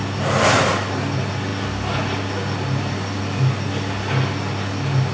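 Drum coffee roaster running mid-roast, its drum motor and fan making a steady hum. A few brief rustling bursts sit on top, the loudest about half a second in, and weaker ones about two and four and a half seconds in.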